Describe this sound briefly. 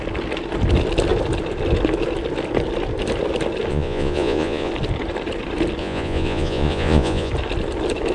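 Specialized gravel bike rolling over a loose, rocky gravel track: tyres crunching on stones and the frame and parts rattling in a steady, dense chatter, with an uneven low rumble underneath.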